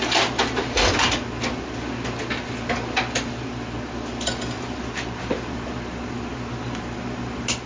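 Metal hand tools clattering on a workbench as a pair of pliers is picked up and handled: a few sharp knocks in the first second or so, scattered clicks after, and one more sharp click just before the end.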